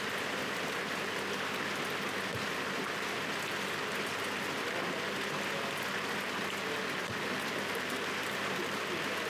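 Heavy rain pouring steadily onto a wet street and pavement, a dense even hiss that fades in at the very start. A few sharper drop hits stand out, twice clearly.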